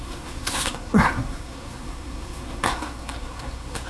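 Hands handling an air freshener's retail packet: a brief rustle, then a short throaty cough-like sound about a second in, and a sharp click of the packaging near three seconds.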